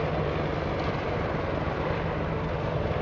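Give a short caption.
AH-64D Apache attack helicopter flying by, its rotors and turbine engines making a steady, unbroken sound.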